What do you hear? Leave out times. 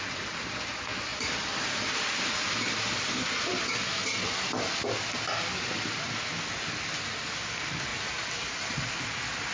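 Mushroom masala frying in oil in a metal kadhai, sizzling steadily, while a flat spatula scrapes and knocks against the pan in several spells of stirring.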